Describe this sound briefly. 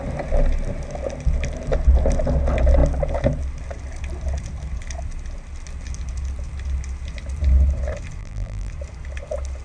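Underwater sound as a freediver swims down with a speargun: a steady low rush of water moving around the camera.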